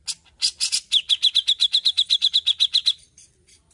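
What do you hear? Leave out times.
Grey-cheeked bulbul (cucak jenggot) singing.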